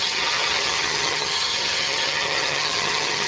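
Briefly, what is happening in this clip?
Large vertical band sawmill running continuously as its blade cuts lengthwise through timber, a steady, loud, even sawing noise.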